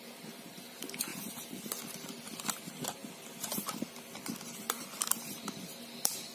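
Handling noise from a Huawei E5573 pocket Wi-Fi router being turned over in the hands: scattered light clicks and taps of its plastic casing against fingers, the sharpest a few close together near the end, over a faint steady hum.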